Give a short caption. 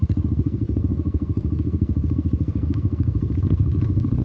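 Small single-cylinder trail motorcycle engine running at steady low revs while riding, loud and close from the camera's own bike.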